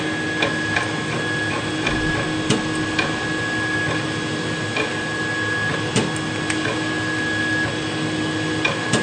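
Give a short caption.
Small, irregular metallic clicks and scrapes of a thin pick-like tool working inside a brass lock cylinder's pin chamber, trying to free a stuck driver pin. A steady electrical hum sits underneath.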